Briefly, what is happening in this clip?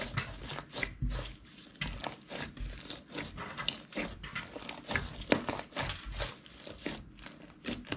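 Hands squishing and kneading slime, a dense run of irregular small clicks and crackly pops.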